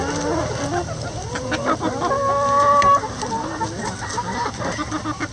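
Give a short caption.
A flock of backyard chickens clucking and calling all around as they feed, with many short overlapping calls.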